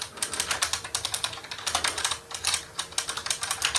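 Computer keyboard typing, faint: a quick run of keystrokes, several a second, with short pauses between bursts.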